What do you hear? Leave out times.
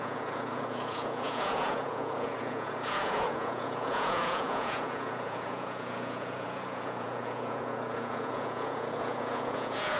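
Small forage chopper (mesin cacah rumput) running at speed: a steady engine-and-blade hum, with several louder rushing surges as bundles of green forage are fed in and shredded.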